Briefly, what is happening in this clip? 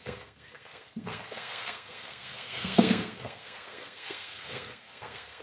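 Rustling and crinkling of a deflated inflatable car-seat mattress's shiny plastic sheeting as it is spread out and handled.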